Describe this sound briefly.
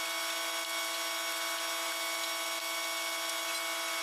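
Fishing boat's deck machinery running steadily while the seine net is hauled aboard: a constant mechanical whine made of several steady tones.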